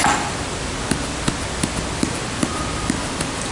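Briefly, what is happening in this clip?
A kitten meowing faintly now and then. Scattered sharp clicks and a few brief rustling bursts come through between the calls.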